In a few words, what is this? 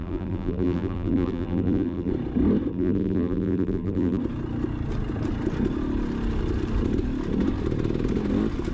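dirt bike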